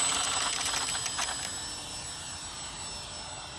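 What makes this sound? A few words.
RC airplane motor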